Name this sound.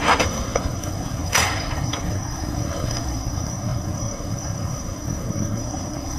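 ambience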